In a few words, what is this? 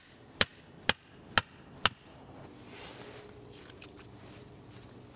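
hammer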